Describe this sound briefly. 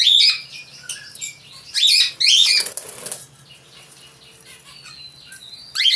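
Caged pet budgerigars and finches chirping and calling.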